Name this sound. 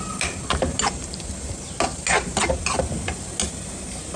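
stirring spoon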